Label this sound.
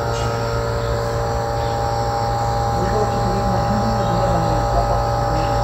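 hum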